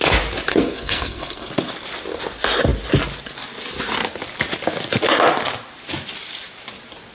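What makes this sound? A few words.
shrink wrap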